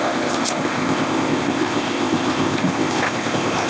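A small boat's engine running at a steady drone under way, with the rush of water and wind around the hull.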